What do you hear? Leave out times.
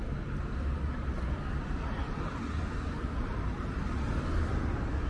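Steady city street traffic noise from passing cars.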